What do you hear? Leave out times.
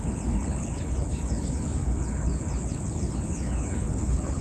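Evening outdoor ambience: insects chirp steadily in a high, pulsing chorus.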